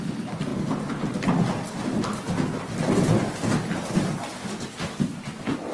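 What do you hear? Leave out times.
Horses moving about loose on indoor arena footing: irregular hoof beats and thuds.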